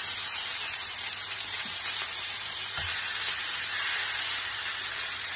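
Salmon fillets sizzling steadily in olive oil on a hot grill pan as they are turned over with tongs. There is a faint knock about three seconds in.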